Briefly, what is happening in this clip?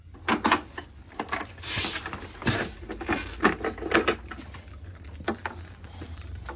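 Water splashing and sloshing in a plastic bucket, with knocks and clicks of handling, as a small submersible irrigation pump on its cable goes into the water.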